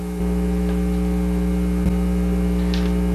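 Steady electrical mains hum, growing a little louder just under half a second in, with a single sharp click a little past halfway.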